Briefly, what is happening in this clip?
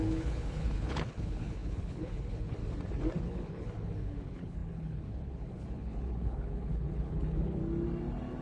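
Porsche GT4's flat-six engine driven hard on a racetrack. Its pitch climbs and drops sharply at each upshift, and falls in stretches as it slows into corners, over heavy wind and road noise.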